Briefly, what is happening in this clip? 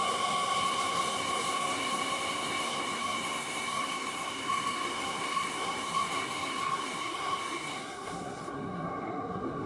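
FPV quadcopter's motors and propellers whining over a heavy rush of air.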